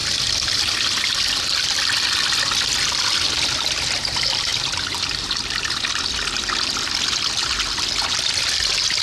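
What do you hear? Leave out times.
Small, shallow rocky stream trickling and splashing steadily over stones and around bare feet and a hand held in the current.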